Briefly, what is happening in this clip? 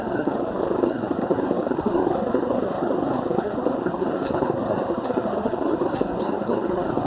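City bus's diesel engine idling steadily while the bus stands still, heard from on board.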